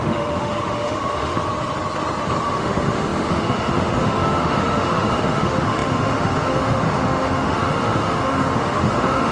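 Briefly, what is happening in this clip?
Electric dirt bike's motor whining as it rides, the whine rising and falling in pitch with speed over steady tyre and wind noise.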